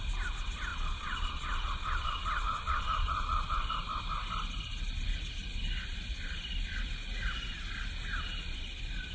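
Wild animals calling: a fast run of repeated short calls, several a second, for about five seconds, then scattered calls. Under them run a steady high trill and a low rumble.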